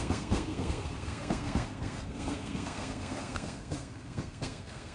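Open-top freight wagons rolling past, their wheels knocking over rail joints in an irregular clickety-clack over a low rumble, slowly fading as the end of the train draws away, with one sharper knock near the end.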